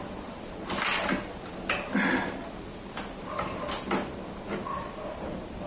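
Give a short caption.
Scattered light clicks, knocks and rustles of hands fitting tubing and cables inside an open PC tower case.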